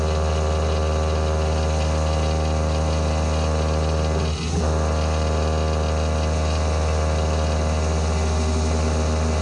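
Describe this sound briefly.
CNC-converted mini mill cutting a contour in quarter-inch steel plate under flood coolant: a steady motor hum, with the whine of the table's feed drives gliding up and down in pitch as the table moves.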